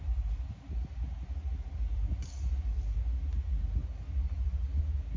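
A loud, steady low rumble with no clear source, and a short rustle about two seconds in.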